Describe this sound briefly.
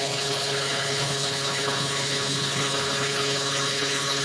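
Cordless electric scissors running continuously as they cut through lining fabric: a steady motor buzz whose pitch shifts a few times as the cut goes on.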